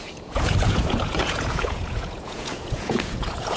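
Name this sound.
kayak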